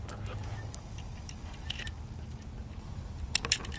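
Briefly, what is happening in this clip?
7.62x25mm Tokarev cartridges being pressed one at a time into a CZ 52 pistol magazine: short metallic clicks and clinks at irregular intervals, a dozen or so in all.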